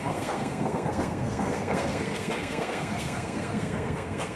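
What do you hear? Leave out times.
Passenger coaches of the Tezgam Express running at speed, heard from the side of the moving train: a loud, steady rumble of wheels on rail, with the clickety-clack of wheels passing over rail joints.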